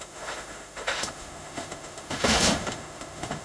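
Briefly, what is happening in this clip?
Scattered sharp knocks and taps of bamboo sticks being handled and fitted together.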